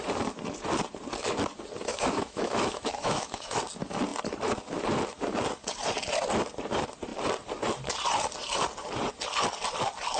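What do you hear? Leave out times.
Foam ice (packed freezer frost) being bitten and chewed: many crisp crunches and crackles in quick succession, with no break.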